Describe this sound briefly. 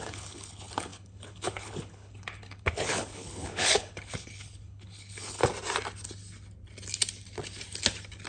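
Tissue paper and packaging rustling and crinkling in dense bursts as a wooden peg toy is unwrapped and lifted from its box.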